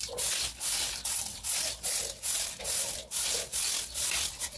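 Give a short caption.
A broom sweeping a hard floor.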